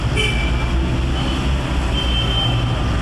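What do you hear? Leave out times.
Busy city street traffic noise: a steady, loud low rumble of engines.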